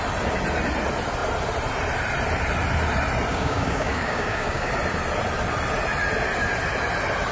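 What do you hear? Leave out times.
Container freight train's wagons rolling past close by.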